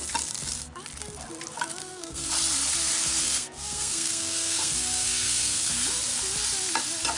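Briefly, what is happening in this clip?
Red curry paste and chopped frog pieces stir-frying in hot oil in a nonstick pan: steady sizzling, with frequent scrapes and taps of a plastic spatula against the pan.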